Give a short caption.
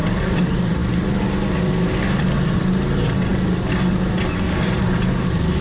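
Side-by-side UTV's engine running steadily as it crawls over a rocky trail, heard from on board as a constant low drone.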